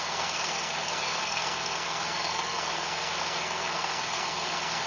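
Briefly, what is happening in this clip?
Small gasoline engine of a homemade 12 V generator, coupled to a car alternator, being started for the first time.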